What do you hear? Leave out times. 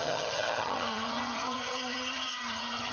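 Opel Ascona 400 rally car's four-cylinder engine at full throttle on a hill climb, its pitch rising and dropping again and again as it changes gear through the bends.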